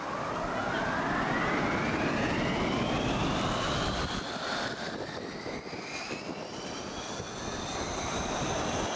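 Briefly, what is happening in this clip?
Snow tube sliding down a groomed tubing lane: a long rushing whoosh of the tube on the snow and wind past the microphone, sweeping up and down in pitch.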